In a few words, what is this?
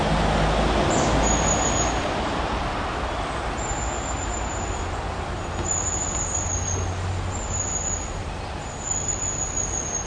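bird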